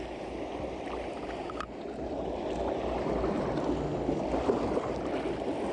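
Rushing, gurgling water pouring through a river sluice, getting louder about one and a half seconds in.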